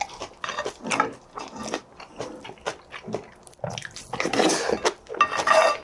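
Close-miked eating sounds: wet chewing of bibimbap, with a wooden spoon clicking and scraping against a ceramic bowl in quick, irregular bursts, and a brief squeaky scrape near the end.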